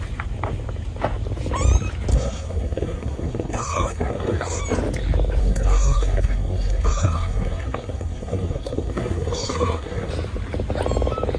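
A kitten gives about seven short, high mews, each rising then falling in pitch, over a steady cat purr.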